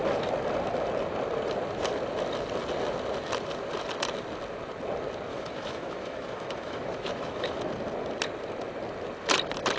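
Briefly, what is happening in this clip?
Riding a bicycle on a paved trail: a steady rush of wind and tyre noise on the microphone.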